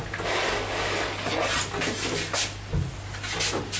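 Wooden interior door being lifted off its hinges: rubbing and light knocks of wood and metal hinge leaves as it is handled, with a dull thump about three seconds in. The sound cuts off abruptly just after four seconds.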